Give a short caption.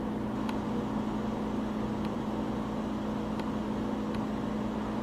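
A steady background hum.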